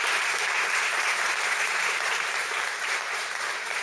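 Audience applauding: a dense round of clapping that eases off slightly toward the end.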